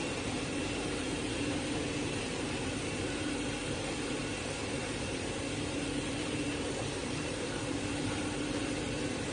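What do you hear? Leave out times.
Automatic kitchen-towel and toilet-roll log cutting line with a band saw cutter, running steadily.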